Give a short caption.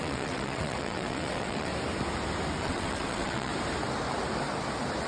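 Fast mountain stream rushing over boulders in white water, a steady, unbroken rush.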